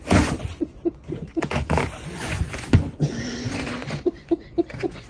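Tearing and handling of duct tape and packaging on a heavily wrapped present, a run of irregular ripping noises and sharp clicks.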